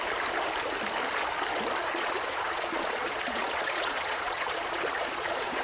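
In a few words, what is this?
stream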